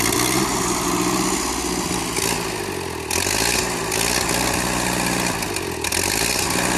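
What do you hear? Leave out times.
Ford half-track tractor's engine running under load in deep snow, its speed rising and falling again and again.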